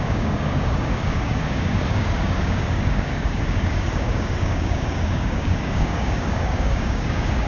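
Steady outdoor city ambience with a low, even rumble of road traffic and no distinct events.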